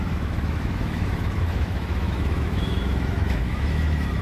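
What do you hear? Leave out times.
Traffic and road noise heard from a moving vehicle: a loud, steady low rumble, with short vehicle horn toots from the surrounding traffic a few times.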